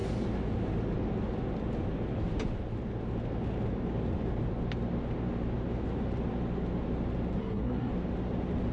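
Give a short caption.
Car heard from inside the cabin while driving: steady engine hum and tyre road noise.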